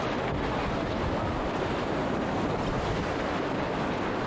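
Loud, steady rush of whitewater churning around a canoe's bow in a swollen river rapid, with wind buffeting the microphone in low thumps that grow stronger near the end.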